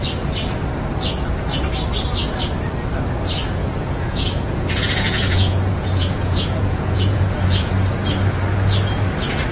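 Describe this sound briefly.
Eurasian tree sparrows chirping.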